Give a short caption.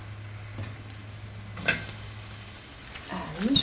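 Lamb and onions sizzling in a pot over raised heat while being stirred, with a few sharp clicks of the utensil against the pot.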